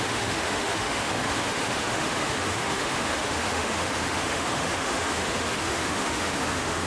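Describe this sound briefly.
Flood-swollen stream rushing fast over rocks: a steady, unbroken roar of churning water.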